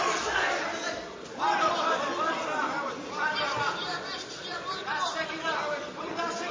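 Several voices shouting and talking over one another in a large hall, a chatter of spectators or cornermen calling out during ground fighting.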